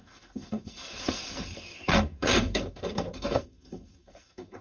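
Paper towel crinkling against a plastic RV bathroom vent-fan cover, then two sharp plastic thunks about two seconds in as the cover pops loose, followed by lighter handling knocks.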